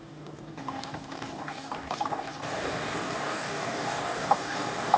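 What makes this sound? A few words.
biscuits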